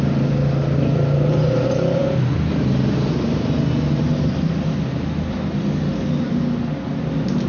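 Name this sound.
vehicle engine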